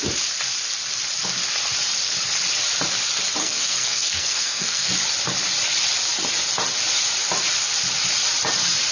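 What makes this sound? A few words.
frying onions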